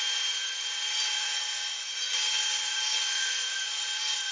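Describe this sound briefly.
Woodworking bandsaw running and cutting through a stack of plywood squares.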